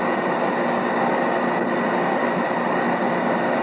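Steady hiss with a faint underlying hum and no distinct events: the constant background noise of an old film soundtrack.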